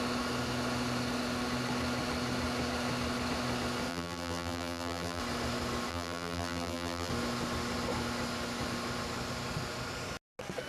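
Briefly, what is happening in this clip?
Flsun i3 3D printer running mid-print: its stepper motors whine in steady tones that shift in pitch in steps as the print head moves, over the hiss of its cooling fan.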